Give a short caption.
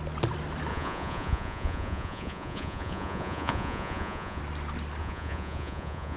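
Water splashing and dripping from a carbon Greenland paddle and lapping against the hull of a sea kayak under way, with scattered small ticks and splashes. A steady low hum runs underneath.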